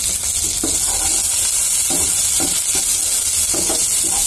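Sliced onions and green chillies sizzling steadily in hot oil in a non-stick frying pan, stirred with a few short scrapes along the way.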